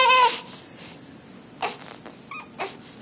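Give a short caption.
Young baby fussing: a string of short, wavering cries and whimpers.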